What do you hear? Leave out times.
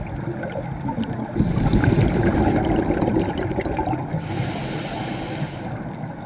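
Scuba diver breathing through a regulator underwater, heard through the camera housing.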